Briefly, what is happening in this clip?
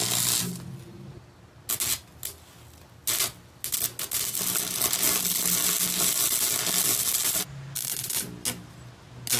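Stick (arc) welder crackling and sizzling as tack welds are laid on angle iron and conduit.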